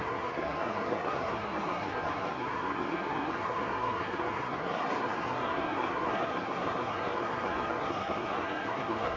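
Container ship's machinery running: a steady, loud drone with several constant hum tones under a wash of noise.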